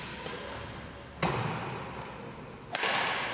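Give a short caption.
Badminton rally.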